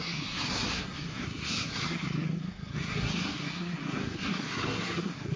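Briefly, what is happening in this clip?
Cream-coloured cat purring faintly and steadily while it is stroked.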